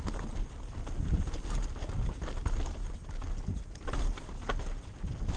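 Mountain bike riding fast down a dirt trail: wind buffeting the microphone and tyres rolling over dirt, with repeated sharp clacks and knocks from the bike over bumps.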